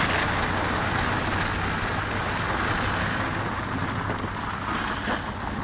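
Steady vehicle noise with a constant low hum: traffic and a car moving slowly through snow.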